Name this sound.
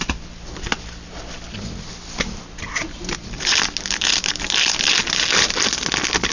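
foil wrapper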